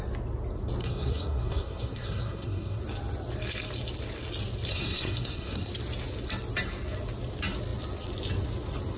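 Bread dough deep-frying in a pot of hot oil, sizzling steadily with scattered small pops, and a few sharp clicks in the middle.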